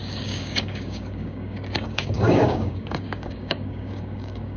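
Paper sticker label being peeled and handled: a short rasp near the start, then scattered paper rustles and small clicks, the loudest rustle about two and a half seconds in. A low steady hum runs underneath.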